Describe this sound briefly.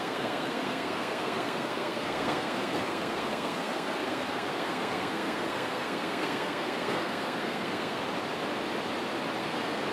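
Hogenakkal Falls.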